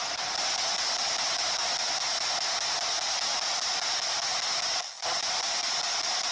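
P-SB7 spirit box sweeping through radio stations, giving out a loud, steady hiss of static, with a brief dropout about five seconds in.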